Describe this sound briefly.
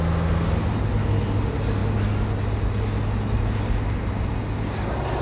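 Diesel semi-truck engines running with a steady low hum.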